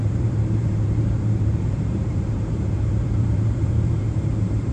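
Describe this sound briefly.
Steady cabin noise inside a Boeing 777-206ER taxiing after landing: the GE90 turbofan engines at idle, with a strong low hum and faint steady whines over an even rush.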